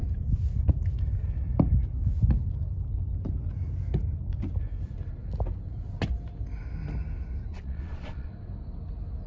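Footsteps climbing stone stairs, a scatter of irregular taps and scuffs, over a low rumble of wind on the microphone.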